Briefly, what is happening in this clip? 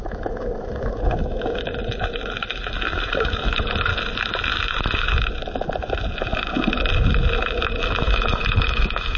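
Muffled underwater rumble and water movement picked up by a camera in a waterproof housing, with the steady whine of a distant boat motor carried through the water.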